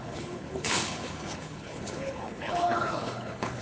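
Indistinct voices of people talking, with one sharp knock or slam just under a second in.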